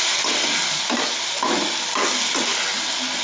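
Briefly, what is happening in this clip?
Sausage pieces sizzling steadily as they fry in a frying pan.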